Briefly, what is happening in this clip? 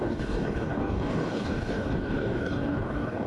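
TGV high-speed trains running in over the points: a steady rumble with a low hum that comes and goes.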